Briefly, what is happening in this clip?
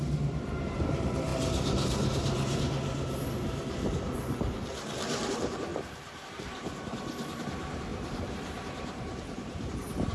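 Heritage passenger train rolling past on the line below, its carriage wheels clicking over the rail joints.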